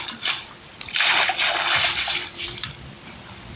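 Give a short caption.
Irregular rustling and crunching from a cast net being gathered and handled and from footsteps in wet grass.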